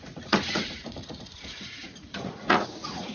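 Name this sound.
toy robot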